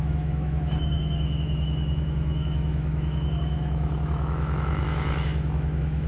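A large engine running steadily: a loud, even low drone. A thin high tone sounds on and off over it, and a brief rushing noise comes about four and a half seconds in.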